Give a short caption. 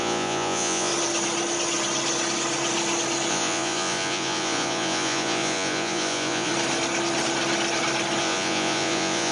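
Engine running steadily with a large circular sawmill blade spinning.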